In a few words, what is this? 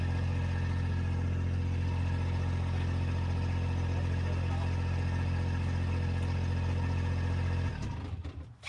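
excavator engine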